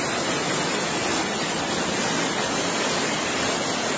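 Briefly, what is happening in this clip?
Fast-flowing muddy floodwater rushing past close to the microphone: a steady, unbroken rush of water noise.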